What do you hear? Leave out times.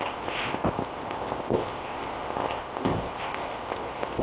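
Wooden hand-printing block being set down and struck onto cloth on a padded printing table: a series of short, sharp taps and thuds at uneven intervals.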